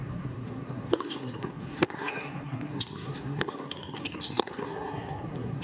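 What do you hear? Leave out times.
Tennis ball being struck by racquets and bouncing on a hard court during a rally.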